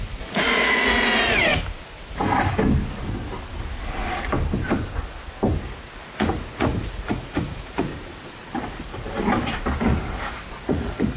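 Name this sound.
power drill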